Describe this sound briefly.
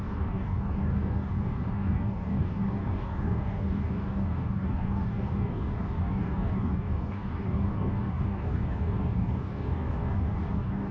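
VIRM double-deck electric train running at speed, heard from inside the driver's cab: a steady, deep rumble of wheels on rails with a few faint ticks.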